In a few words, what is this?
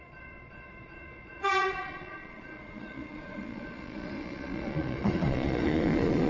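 train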